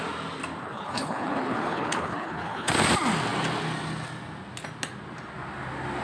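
Suzuki Nex II scooter running with its CVT cover off, the belt drive giving a steady rough mechanical noise that the mechanic traces to a worn driven-pulley bearing. A few sharp clicks, and a short loud burst of noise about two and a half seconds in.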